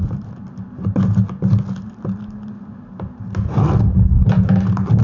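Hands rubbing, tapping and scraping over a cardboard courier box with a plastic-sleeved shipping label, in irregular rustles and knocks that get louder about three and a half seconds in.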